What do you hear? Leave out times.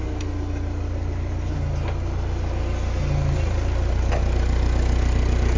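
Mitsubishi propane forklift running as it carries a heavy machine.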